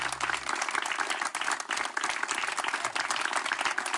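Audience applauding, a dense steady clapping. A held low note from the band stops under a second in.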